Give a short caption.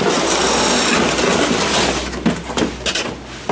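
Cardboard box being handled and opened by hand: cardboard scraping and rustling paper, with a few sharp knocks.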